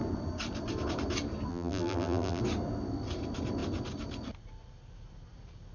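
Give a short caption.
Bamboo being rubbed down by hand.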